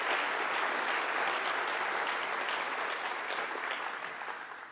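Conference audience applauding, a dense patter of many hands clapping that dies away near the end.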